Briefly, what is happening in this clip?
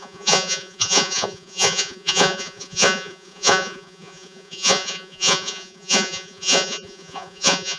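Kitchen knife chopping fresh cilantro on a plastic cutting board.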